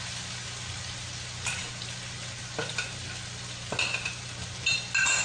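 Vegetable cubes frying in oil in an iron kadai, a steady sizzle. A few light clinks of kitchenware come from about one and a half seconds in, the loudest and most ringing ones near the end.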